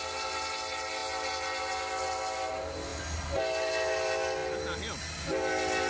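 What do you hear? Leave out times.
Union Pacific freight locomotive's air horn sounding its warning for a grade crossing in long, steady blasts.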